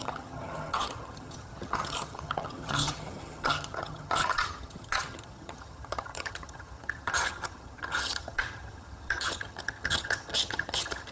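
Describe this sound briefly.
A hand Torx driver backing screws out of a Porsche 981 Cayman S's plastic air filter housing.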